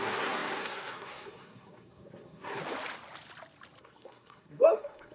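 A man jumping into a swimming pool: the big splash dies away as the water falls back, and another splash comes about two and a half seconds in. Near the end there is a short, loud cry that rises in pitch.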